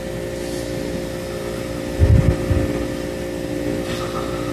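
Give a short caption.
Steady low electrical hum.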